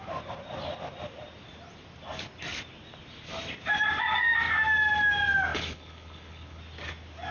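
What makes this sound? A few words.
rooster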